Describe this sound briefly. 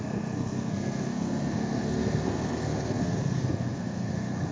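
Motorcycle engine running as the bike is ridden slowly along a road.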